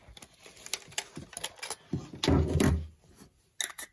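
Handling sounds of a metal lens adapter being taken off a Canon EOS camera's lens mount and turned in the hands: a run of small clicks, with two louder knocks a little past halfway and a few more clicks near the end.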